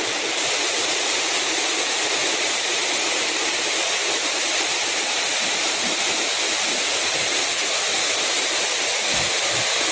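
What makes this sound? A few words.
weir waterfall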